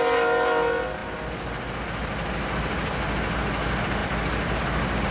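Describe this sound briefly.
Freight train of covered hopper cars rolling past with a steady rumble of wheels on rail.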